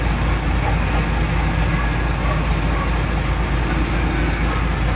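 A steady low rumble with an even hiss above it.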